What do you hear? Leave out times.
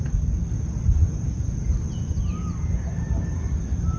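Dusk ambience: a steady high-pitched chorus of insects.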